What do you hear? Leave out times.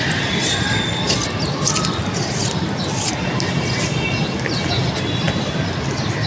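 Steady outdoor background noise with small birds chirping faintly now and then and a few soft clicks.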